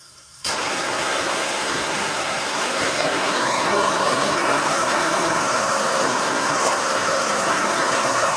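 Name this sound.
gas torch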